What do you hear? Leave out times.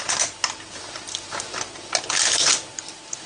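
Baking paper rustling and crinkling in short bursts, with small clicks and taps, as whole sea bass are turned and brushed with sauce on a paper-lined baking dish.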